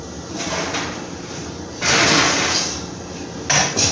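A kitchen oven door pulled open about two seconds in, then a sharp metallic clatter near the end as a metal baking sheet is slid off the oven rack.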